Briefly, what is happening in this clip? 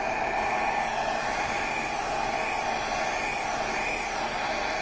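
Handheld hair dryer running steadily, its air blown at close range onto wet acrylic pour paint on a canvas.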